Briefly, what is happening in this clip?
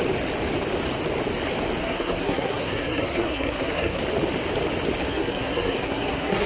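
A creek running steadily, a continuous rush of water.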